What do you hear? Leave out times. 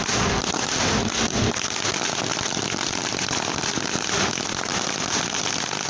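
A 5000-wala laar, a long string of thousands of small chilli firecrackers, going off in a continuous rapid crackle of pops.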